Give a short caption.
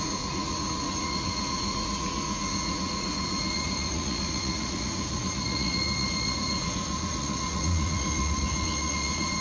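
A steady whir with a constant high-pitched whine and hiss, unchanging throughout.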